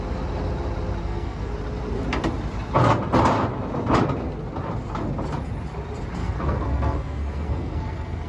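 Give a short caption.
Heavy diesel trucks running with a steady low rumble as they move through a ferry loading area.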